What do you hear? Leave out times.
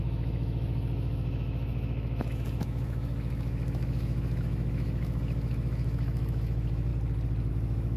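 A canal boat's inboard engine running steadily at low cruising speed, a loud, even, low throb.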